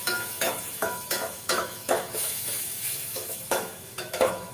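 Flat metal spatula scraping and stirring sautéed onions, tomatoes and ginger-garlic around a stainless steel pan, with a light frying sizzle. The scraping strokes come irregularly, about once or twice a second.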